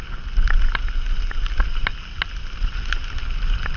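Mountain bike descending a dirt trail: wind rumble on the microphone and tyre noise on dirt, with frequent sharp rattles and clacks from the bike over the bumps.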